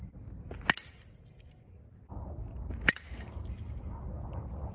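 A metal DeMarini Voodoo baseball bat hitting pitched balls: two sharp pings about two seconds apart.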